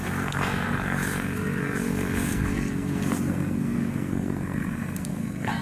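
A small engine running steadily as a low hum, under faint scratching of a thin stick poking into a hole in dry soil.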